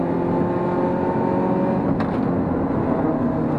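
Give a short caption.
BMW E36 318ti Compact's decatted M44 four-cylinder engine pulling at full throttle, heard from inside the cabin.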